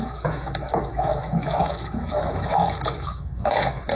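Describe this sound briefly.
Wooden spoon stirring macaroni in tomato broth inside an aluminium pressure cooker: liquid sloshing, with the spoon scraping and knocking against the pot.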